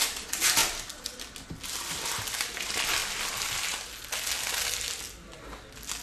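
Crinkling and rustling as trading cards and their packaging are handled, lasting about five and a half seconds and easing off near the end.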